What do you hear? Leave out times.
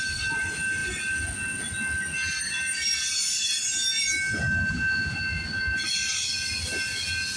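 Freight train cars rolling steadily past, a continuous rumble of wheels on rails with steady high-pitched squealing tones over it.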